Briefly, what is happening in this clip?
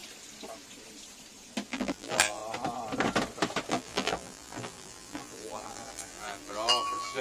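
Clinks of cutlery and a dish as a salad bowl with serving forks is handled.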